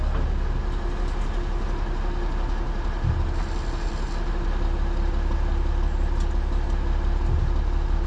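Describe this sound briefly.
Autocar semi truck's diesel engine idling steadily, a low rumble with a steady whine above it, while the lowboy trailer's hydraulic tail ramps are being raised.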